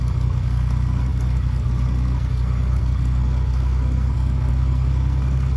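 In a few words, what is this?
combine engine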